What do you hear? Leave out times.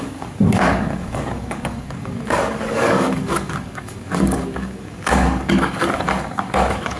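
A cardboard retail box being handled and opened: card rubbing and scraping, broken by a few sharp knocks against the table.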